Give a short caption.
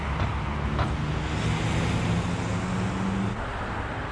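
Road traffic.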